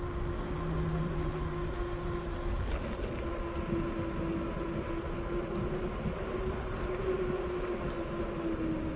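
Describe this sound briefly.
Bicycle rolling along fresh asphalt.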